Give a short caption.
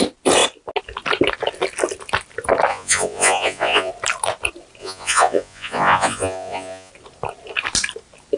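A person chewing and biting mouthfuls of spicy tteokbokki (chewy rice cakes in sauce), giving many sharp mouth clicks in irregular runs, broken by a couple of brief pauses.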